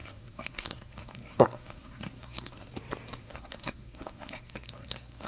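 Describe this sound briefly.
Close-miked chewing of seasoned potatoes: a steady stream of small, irregular mouth clicks.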